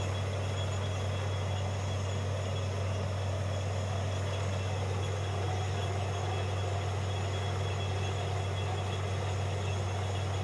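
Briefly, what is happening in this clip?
Truck-mounted borewell drilling rig running steadily while drilling: a loud, low engine hum over an even rushing hiss of air and muddy slurry blowing out of the borehole.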